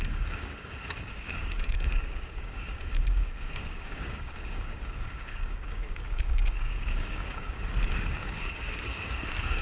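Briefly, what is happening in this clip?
Wind buffeting the microphone of a camera mounted on a moving land yacht, with the cart rolling over the sand.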